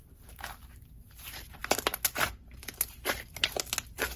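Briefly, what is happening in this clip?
Hands squishing, folding and stretching a jelly slime as clay is mixed into it. The slime gives off many irregular crackly clicks and pops.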